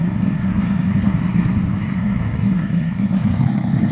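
Quad bike (ATV) engine running as the machine drives through marsh grass into a pond. It holds a steady note, then revs up a little about three and a half seconds in.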